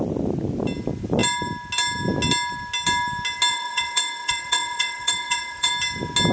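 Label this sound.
crossing bell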